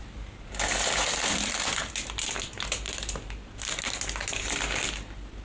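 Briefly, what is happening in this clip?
Plastic wrappers of Magnum Mini ice cream bars crinkling as they are taken out of their cardboard box and handled. The crinkling comes in repeated bursts separated by quiet handling.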